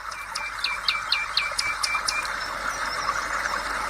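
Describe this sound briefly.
Small birds chirping and trilling over a steady water-like hiss, a nature ambience.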